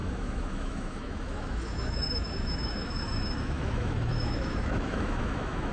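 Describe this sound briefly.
City street traffic.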